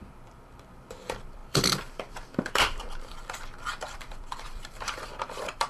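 Hands handling a cardboard trading-card mini box and thick clear plastic card holders: a run of light clicks and taps, with two sharper knocks about one and a half and two and a half seconds in as the cased cards clack together.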